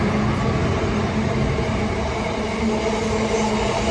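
Container wagons of a freight train rolling steadily past, wheels running on the rails.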